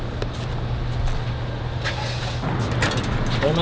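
A steady low hum with a few faint clicks, and a man's voice starting near the end.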